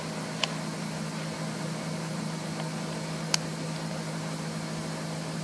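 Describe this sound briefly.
A steady low mechanical hum with a few faint clicks here and there.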